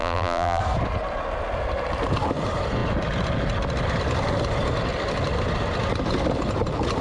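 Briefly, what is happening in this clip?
Sur-Ron Light Bee electric dirt bike under way on a dirt trail: the electric drivetrain's whine rising and falling with speed over heavy wind and trail rumble.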